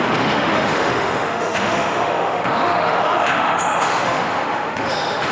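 Basketball game on a hardwood gym floor: the ball bouncing as a player dribbles and sneakers squeaking in many short high-pitched chirps, over a crowd of spectators chattering, all echoing in the large hall.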